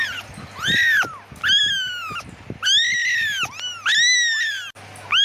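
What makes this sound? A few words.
kitten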